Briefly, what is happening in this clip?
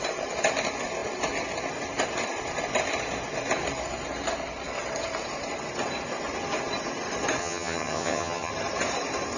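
Electric geared travel motors of a 3-ton Mitsubishi crane end carriage running, the gearing turning with a steady mechanical rattle and a stream of small clicks.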